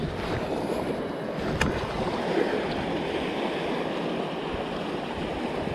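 Wind buffeting the microphone over choppy lake water, with waves lapping, and one sharp click about two seconds in.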